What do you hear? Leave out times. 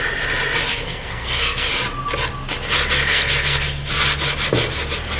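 A cloth rubbed back and forth over the wood of a small wooden box, wiping on a finish, in irregular scrubbing strokes.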